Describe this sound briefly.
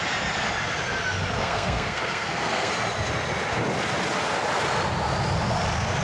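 Twin jet engines of an American Airlines Airbus A320-family airliner landing, with a rising engine noise as it nears.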